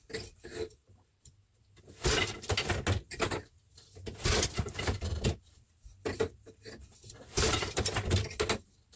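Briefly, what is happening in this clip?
Eight-shaft loom being woven.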